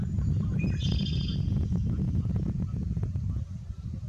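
A red-winged blackbird gives one short buzzy call about a second in, over a loud low rumble with crackling that fades near the end.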